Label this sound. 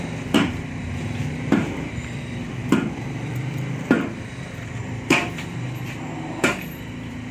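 steel bar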